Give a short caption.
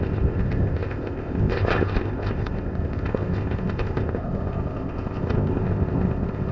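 Riding noise from a moving bicycle: wind buffeting the microphone over a steady road rumble.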